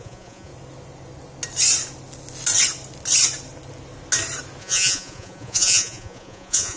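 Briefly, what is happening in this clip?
Flat steel spatula scraping and tossing cooked rice around a black kadai.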